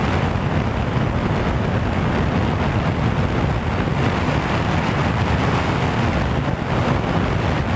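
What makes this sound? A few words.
wind noise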